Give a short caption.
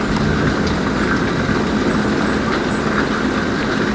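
Steady rain and wind of a heavy thunderstorm, under a faint steady low hum.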